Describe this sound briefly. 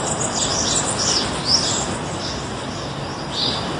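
Small birds chirping: many short, high chirps over a steady low outdoor rumble.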